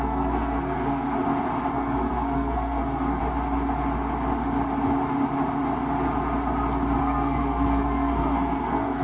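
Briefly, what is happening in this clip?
Steady mechanical hum with a high, thin whine above it and a low rumble beneath.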